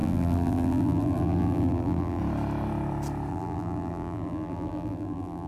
R. do Monte da Poça, Portugal - sound walking the dog